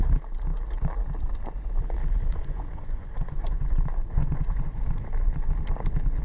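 Fat-tyre e-bike riding over a gravel and dirt trail: tyres crunching, with scattered sharp clicks and rattles from stones and the bike. Under it is a steady low rumble of wind on the handlebar-mounted camera's microphone.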